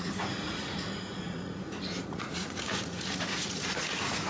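Rustling and a few light knocks from a painted paper journal being handled and lifted, over a faint steady room hum.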